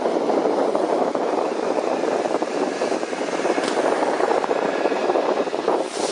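Steady wind rushing and buffeting over the microphone on the deck of a ship underway, with a brief higher hiss near the end.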